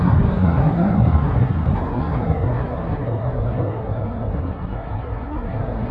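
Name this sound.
wind noise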